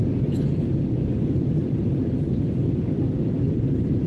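Steady low cabin noise of an Airbus A320neo in its climb after takeoff: the engines at climb power and the rush of air over the fuselage, heard from a window seat.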